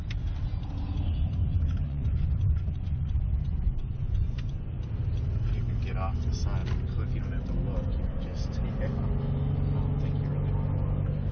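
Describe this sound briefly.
Steady low rumble of a car on the move, heard from inside the cabin.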